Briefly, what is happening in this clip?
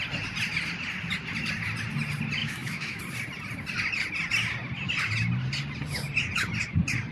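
A flock of crows calling continuously over a low city rumble.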